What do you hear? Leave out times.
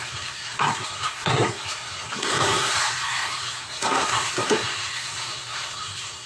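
Metal spoon and metal spatula scraping and knocking, many short clacks, against a mortar and a frying pan as chili paste is scraped into the pan and stirred through the jengkol, tempe and vegetables, over a steady sizzle of frying.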